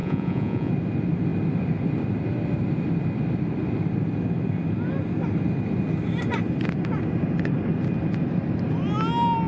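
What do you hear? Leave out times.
Steady airliner cabin noise on descent to land: the low, even rumble of the jet engines and airflow heard from inside the passenger cabin, with a faint steady high tone over it.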